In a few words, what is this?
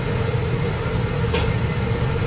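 cricket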